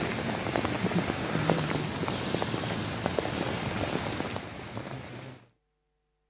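Steady outdoor background hiss in woodland, picked up by a phone's microphone, with a bright high-pitched band and scattered faint clicks. It cuts off abruptly about five and a half seconds in.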